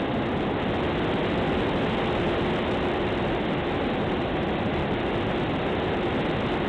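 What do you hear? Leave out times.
Loud, steady rush of airflow over a Grunau Baby glider in flight, buffeting the onboard camera's microphone, with a faint steady whistle that comes and goes.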